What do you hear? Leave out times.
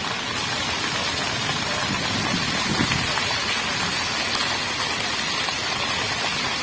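Dozens of jets of a pavement-level floor fountain spraying up and falling back onto wet paving stones: a steady, dense hiss of splashing water, like heavy rain.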